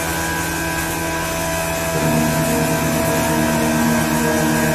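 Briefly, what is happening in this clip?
Electric flour mill grinding machines running, a steady drone with several whining tones over a low hum.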